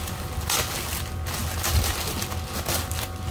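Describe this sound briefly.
Plastic packaging and bubble wrap crinkling as they are handled, with scattered sharp crackles over a steady low hum.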